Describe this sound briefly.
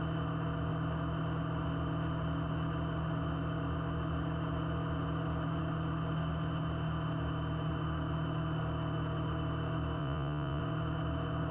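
Kawasaki Vulcan S's 649 cc parallel-twin engine running steadily at an even cruising speed, heard from on board the moving motorcycle.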